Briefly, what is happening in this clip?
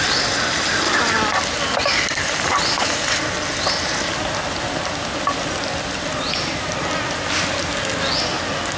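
Squid and green onions sizzling in a metal pan over a wood fire.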